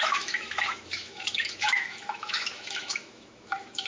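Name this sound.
water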